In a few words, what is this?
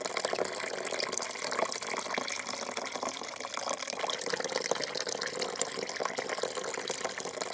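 pouring coffee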